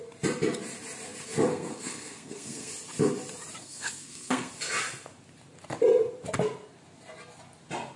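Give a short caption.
A knife scraping around the inside of a metal loaf tin to loosen a baked loaf, with irregular knocks of the blade against the tin.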